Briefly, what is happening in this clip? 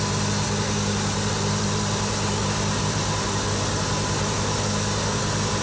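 Compact tractor and a tow-behind flail mower's own petrol engine running steadily together, loud and unbroken, while the mower's flails cut through long grass.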